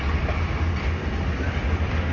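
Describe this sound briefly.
Pakistan Railways passenger coaches rolling past a platform: a steady low rumble of wheels on rail, with the clickety-clack of wheels running over rail joints.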